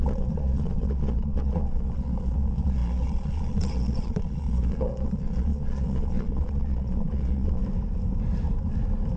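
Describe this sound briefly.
Steady low rumble of wind buffeting and ground vibration on a cyclocross rider's action camera as the bike rolls over bumpy grass and mud, with a few faint clicks and rattles.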